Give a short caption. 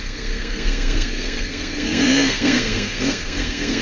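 Dirt bike engine running under way, opened up in three surges of acceleration.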